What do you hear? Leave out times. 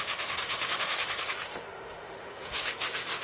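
Rapid rattling series of sharp cracks like automatic gunfire or a string of firecrackers, in three bursts separated by short pauses, made as noise-desensitization exposure for young puppies.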